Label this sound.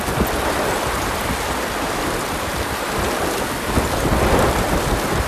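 rainstorm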